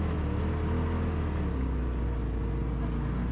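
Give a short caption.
Polaris RZR Turbo S side-by-side's turbocharged twin-cylinder engine running steadily under load while driving over sand, heard from inside the open cab, its pitch rising and falling gently with the throttle.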